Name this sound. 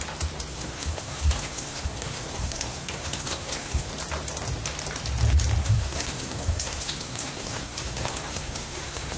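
crackle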